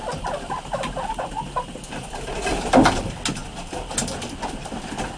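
Chickens on the roost making soft, scattered clucks and murmurs, with light scratching and ticking; one louder sound about two and a half seconds in.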